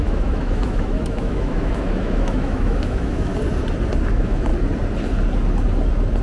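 Steady low vehicle rumble with faint clicks scattered through it.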